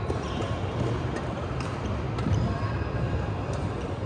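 Badminton play in a large sports hall: sharp racket hits on the shuttlecock and short sneaker squeaks on the wooden court floor, over the steady din of other courts in play.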